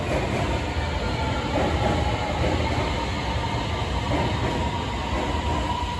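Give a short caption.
Beijing Subway Line 8 train pulling in behind platform screen doors and slowing to a stop.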